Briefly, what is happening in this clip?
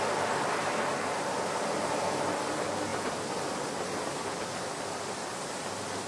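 F/A-18 fighter jet engines running on an aircraft carrier flight deck, a steady wide noise.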